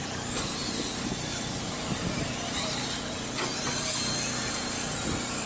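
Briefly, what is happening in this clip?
Electric 1/10-scale RC short-course trucks running laps on a dirt track: faint high motor whines that rise and fall with the throttle over a steady low hum, with a few light clicks.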